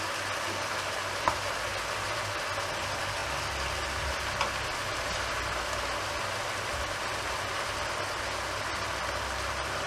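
Chopped vegetables frying in a pan with a steady sizzle, with a couple of faint knocks as pieces of raw veal are laid in on top. A low hum comes in about three and a half seconds in and fades near the end.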